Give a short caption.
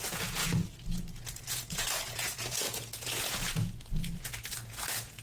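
Foil wrapper of a trading-card pack crinkling and tearing as hands open it and pull the cards out, in irregular rustles and crackles.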